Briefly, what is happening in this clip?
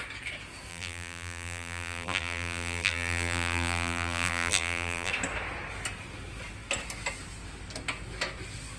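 Light metallic clicks and clinks from hands and tools working the injector fittings of a stopped 9 HP diesel weeder engine.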